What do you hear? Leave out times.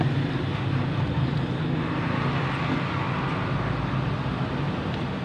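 A steady low motor rumble.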